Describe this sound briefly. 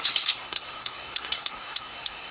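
Computer keyboard keys being typed, faint, with about twenty quick clicks at uneven spacing as a password is entered.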